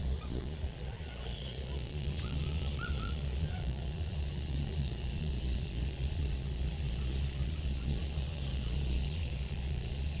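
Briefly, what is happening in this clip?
Steady low wind rumble buffeting the microphone.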